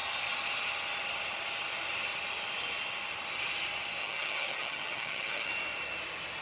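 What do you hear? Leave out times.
Boeing 737-800's two CFM56-7B turbofan engines running at taxi idle as the airliner taxis slowly in.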